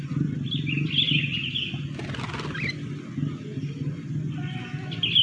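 Sooty-headed bulbul (kutilang) calling twice: one phrase about half a second in, another near the end. Between them is a short rustling noise, and a low steady hum runs underneath.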